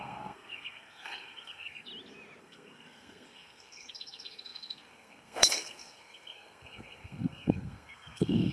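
One sharp, loud crack of a golf club striking a ball, about halfway through, over birds chirping in quick trills. A low hum cuts off about half a second in.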